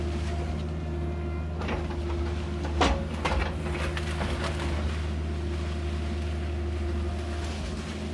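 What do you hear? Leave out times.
Caterpillar excavator's diesel engine running steadily, heard from inside the cab.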